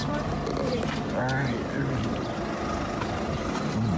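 A car's engine and tyre noise heard from inside the cabin while driving slowly, with a short stretch of low voices about one and a half seconds in.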